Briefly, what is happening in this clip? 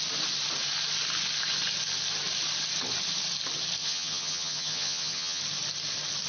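Flour-coated mandeli fish deep-frying in hot oil in a kadhai: a steady, even sizzle.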